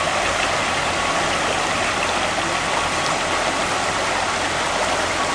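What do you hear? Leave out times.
Shallow river water rushing over stones and gravel, a steady, even rush.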